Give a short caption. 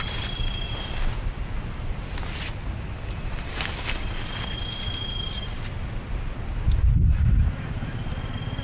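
Steady high-pitched drone of insects.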